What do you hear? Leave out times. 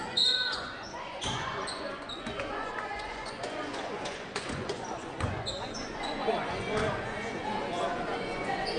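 Basketball game sound in a gym: the ball dribbled and bouncing on the hardwood court, with shouting voices from players and spectators throughout, echoing in the large hall.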